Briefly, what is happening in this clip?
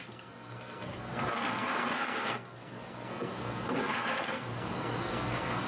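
Long metal front rail of a Harvey Big Eye rip fence scraping and rubbing as it is slid along the front edge of the table saw. There are a few rasping strokes.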